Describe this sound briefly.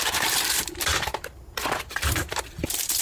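Unboxing handling noises: a string of sharp clicks and taps of plastic and cardboard.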